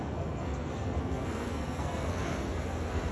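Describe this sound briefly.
Caterpillar 988 wheel loader's diesel engine running loud and close as the loader drives with a full bucket, a steady low drone with broad mechanical noise over it.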